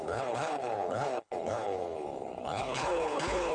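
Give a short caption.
Gas chainsaw, fitted with an aftermarket pod air filter, winds down to idle and gets a few quick throttle blips.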